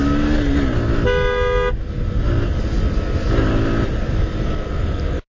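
Road traffic heard from a moving motorcycle: steady road noise with a vehicle horn honking once for about half a second, a second in. The sound cuts off suddenly near the end.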